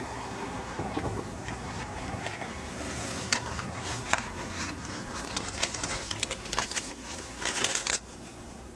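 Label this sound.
paper rustling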